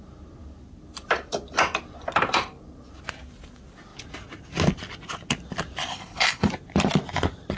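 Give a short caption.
A small cardboard spark plug box being handled and opened and the new plug taken out.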